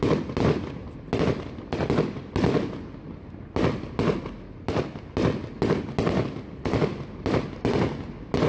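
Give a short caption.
Aerial fireworks display.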